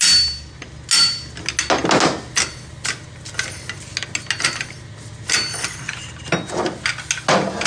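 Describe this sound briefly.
Hammer striking a three-jaw gear puller clamped on a CVT pulley, sharp metallic blows with a short ring after some of them.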